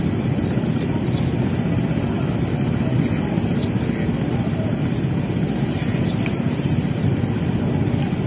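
A small river boat's engine running steadily, a low drone without a clear pitch.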